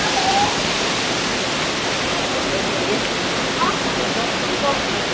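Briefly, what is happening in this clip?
Steady, loud rush of river water pouring over a concrete weir and churning in the white water below it.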